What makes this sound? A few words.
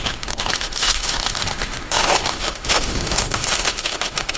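card pack wrapper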